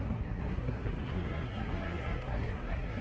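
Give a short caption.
Yamaha MT-07's parallel-twin engine through an Akrapovic 2-into-1 carbon exhaust, heard from the rider's seat under way. The engine note rises in pitch several times as the bike accelerates.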